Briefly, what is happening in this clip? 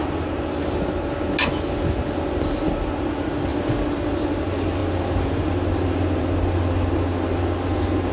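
A few short, sharp metallic clinks and taps of a tool and the new brass temperature sensor against the engine's fittings as it is threaded in.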